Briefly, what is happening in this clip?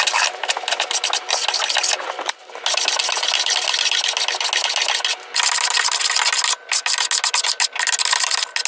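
Spokeshave shaving the edges of a walnut post in a series of rasping strokes.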